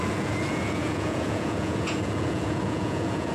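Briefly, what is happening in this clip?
Heavy crushing-plant machinery running: a loud, steady rattling rumble.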